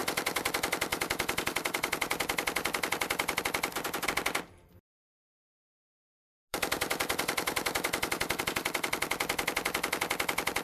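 M249 SAW light machine gun firing two long bursts of automatic fire, a steady rapid rattle of shots. The first burst lasts just under five seconds and cuts off with a brief ringing tail. After about two seconds of silence the second burst starts.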